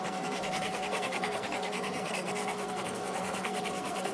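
Colored pencil scratching on paper in rapid back-and-forth coloring strokes, over a faint steady hum.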